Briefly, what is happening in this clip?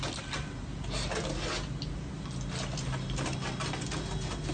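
Puppy chewing frozen raw chicken bones: irregular faint crunches and clicks.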